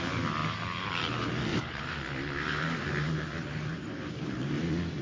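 Motocross motorcycle engines running and revving on a dirt track, the pitch rising and falling. The sound shifts abruptly about one and a half seconds in.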